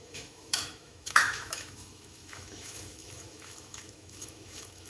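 A spoon mixing mayonnaise into a shredded chicken filling in a metal bowl: two sharp clinks of the spoon on the bowl in the first second and a half, then soft wet squishing and light scraping as the filling is stirred.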